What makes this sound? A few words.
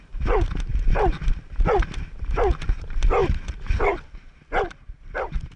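dog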